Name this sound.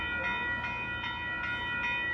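crossing bell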